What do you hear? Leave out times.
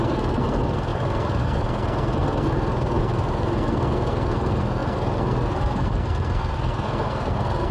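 An engine idles steadily.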